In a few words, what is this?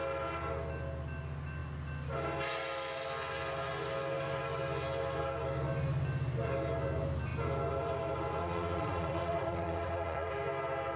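train horn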